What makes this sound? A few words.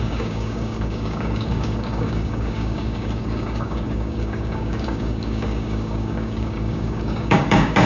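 spatula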